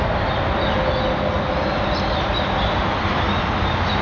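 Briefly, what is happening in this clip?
Diesel locomotive running with a steady low rumble, with short high chirps now and then.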